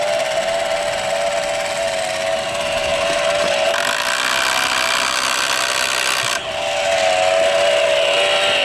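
A cordless electric string trimmer (Milwaukee M18) spins up and runs with a steady whine. From about three and a half seconds in until nearly seven, the cutting line hits grass along the patio edge, adding a louder hiss that stops suddenly while the motor keeps running.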